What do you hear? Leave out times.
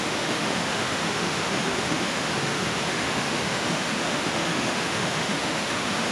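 Kiyomizu Falls, a thin waterfall down a rock face: a steady, even rush of falling water with no change throughout.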